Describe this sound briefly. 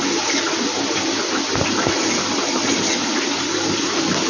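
Steady sizzle of mathri (flaky dough snacks) deep-frying in hot oil, with a few short scraping sounds of a knife cutting strips through a rolled dough sheet on the counter.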